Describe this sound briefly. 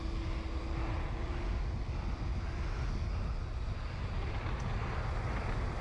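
Wind buffeting the camera microphone, with tyre noise from a mountain bike rolling fast downhill on asphalt.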